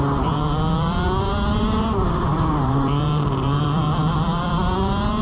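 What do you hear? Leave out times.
IAME X30 125cc two-stroke kart engine heard onboard, its pitch rising and falling several times as the driver lifts off for the corners and accelerates out of them.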